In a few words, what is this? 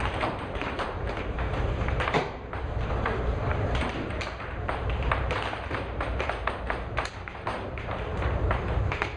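air hockey table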